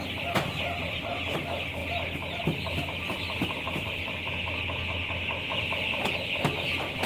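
A large flock of week-old broiler chicks peeping continuously in a dense, high-pitched chorus, with a few sharp clicks near the start and a steady low hum underneath.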